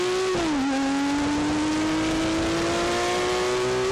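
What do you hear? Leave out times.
Honda CBX motorcycle engine heard from an onboard camera while riding.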